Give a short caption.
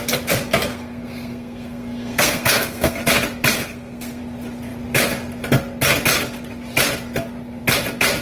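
Typewriter keys striking in irregular runs of rapid clacks with short pauses, as a document is typed out, over a steady low hum.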